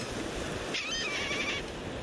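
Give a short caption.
Laughing gulls calling on and off, short arching calls that come singly and in clusters, over the steady wash of surf breaking on the shore.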